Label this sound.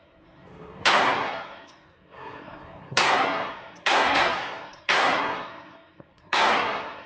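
pistol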